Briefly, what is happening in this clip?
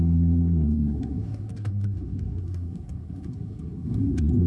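Car engine heard from inside the cabin while driving.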